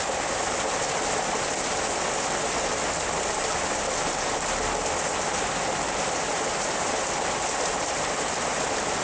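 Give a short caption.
Steady rain falling on leafy trees and garden plants, an even, unbroken hiss.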